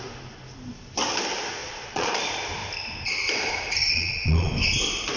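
Squash rally: sharp cracks of the ball off rackets and walls about once a second, one heavier thud about four seconds in, and court shoes squeaking on the floor in the second half.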